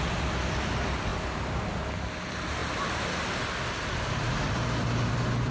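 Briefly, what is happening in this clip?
Steady outdoor noise of wind and distant road traffic.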